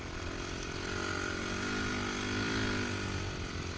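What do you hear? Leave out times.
Enduro dirt bike's engine heard from on board while riding, the revs rising and falling over and over as the throttle is worked, easing off briefly a couple of times.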